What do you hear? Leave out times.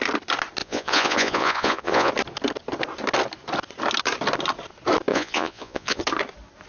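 Makeup products (lipsticks, tubes, pencils and compacts) clattering and rattling against each other as they are scooped out of a drawer by the handful and dropped into a shoebox.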